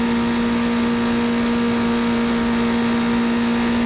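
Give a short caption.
Formula 3 single-seater's engine heard from onboard, held flat out at a steady high pitch.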